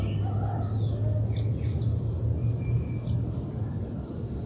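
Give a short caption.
Rural ambience: insects trill steadily at a high pitch.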